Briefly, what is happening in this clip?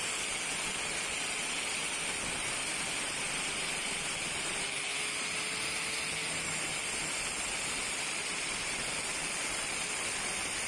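Angle grinder cutting through the thick steel canister of a used Mahle diesel fuel filter, running steadily with a high whine and a harsh grinding hiss.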